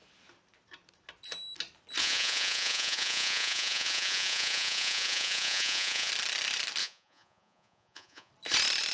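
Cordless impact driver hammering a socket on a nut welded onto a broken bolt stub, backing the seized bolt out. After a few short taps it runs hard for about five seconds, stops, and hammers again in a shorter burst near the end.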